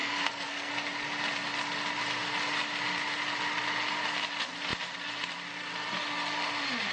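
Household blender motor running, grinding broken plastic keyboard pieces into small bits and powder in a loud racket, with an occasional sharp click. Near the end it is switched off, and the motor hum falls in pitch as it winds down.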